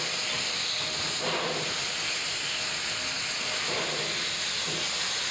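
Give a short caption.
Steam locomotive hissing steam steadily.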